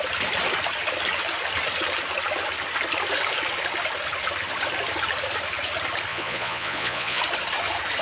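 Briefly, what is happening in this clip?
Shallow rocky forest stream running steadily over stones.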